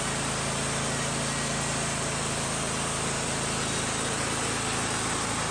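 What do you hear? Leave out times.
Wood-Mizer LT35 bandsaw mill running steadily, its engine under load as the band blade saws through a walnut log.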